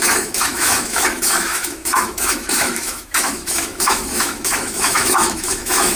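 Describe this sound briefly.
Cow being milked by hand into a plastic bucket.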